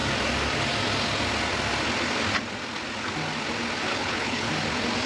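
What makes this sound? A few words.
fan noise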